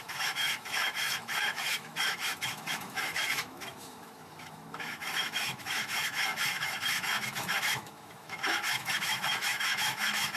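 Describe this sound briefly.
Hand file rasping back and forth in the slot of a cast aluminium fly cutter body held in a vise, widening it to take a quarter-inch tool steel bit.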